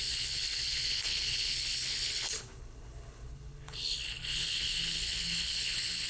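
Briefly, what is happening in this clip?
Sub-ohm vape being puffed: a Kanger Subtank with a 0.6 ohm coil at 35 watts.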